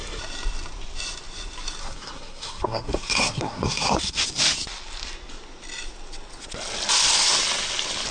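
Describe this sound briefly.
Chicken pieces sizzling as they fry with onions and green chillies in a pan over a wood fire, stirred at times with a spatula.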